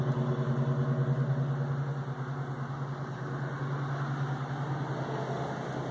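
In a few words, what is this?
machine hum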